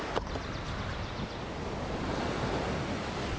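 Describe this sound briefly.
Ocean surf washing ashore, with wind buffeting the microphone.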